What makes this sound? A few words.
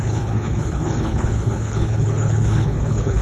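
machine hum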